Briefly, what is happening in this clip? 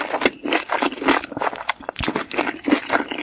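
Close-miked chewing of a crunchy fried chicken drumstick in spicy sauce.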